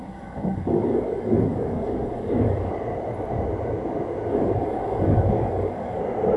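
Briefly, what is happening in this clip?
Running noise of the Sunrise Izumo sleeper train heard from inside a compartment.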